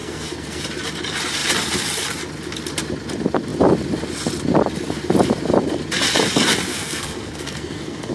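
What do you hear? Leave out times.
Concrete mixer truck running steadily with its drum turning, while shovels scrape and knock against wet concrete and stones in the formwork.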